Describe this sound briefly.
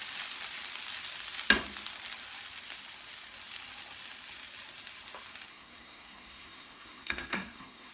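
Sliced champignon mushrooms and fresh garlic sizzling steadily in a hot frying pan.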